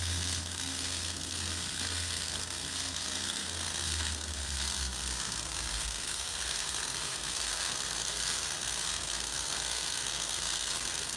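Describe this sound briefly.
MIG welding arc running steadily while a fillet weld is laid on a T-joint: a continuous crackling sizzle.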